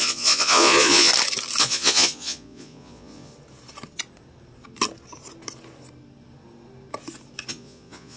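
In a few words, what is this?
card pack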